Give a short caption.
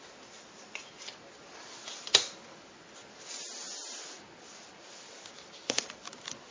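Trading cards being handled on a wooden table.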